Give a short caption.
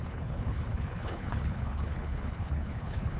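Steady low outdoor rumble.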